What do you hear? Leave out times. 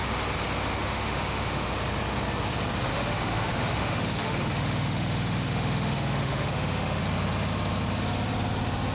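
Truck engine idling steadily under a constant low hum, with a few sharp knocks from cartons being handled.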